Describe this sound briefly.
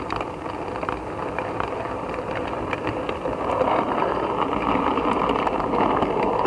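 Model train running on its track, heard from on board one of the coaches.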